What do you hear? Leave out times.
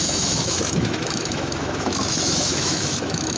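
Steady engine and wind noise on a sport-fishing boat at sea.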